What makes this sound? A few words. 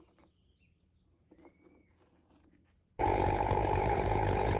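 propane burner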